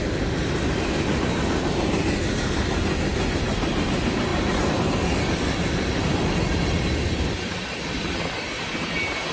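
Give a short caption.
Freight cars of a passing manifest train, tank cars and covered hoppers, rolling by close: a steady rumble with wheels clacking over the rail joints.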